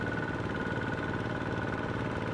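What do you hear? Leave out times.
Single-cylinder Kubota ZT diesel engines of two-wheel walking tractors running steadily under load, a knocking chug with a slowly wandering whine on top, as their cage wheels work through a flooded rice paddy.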